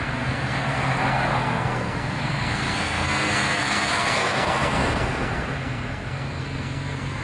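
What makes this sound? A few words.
car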